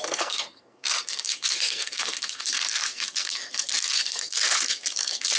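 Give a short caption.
Trading card packaging being torn open and crinkled.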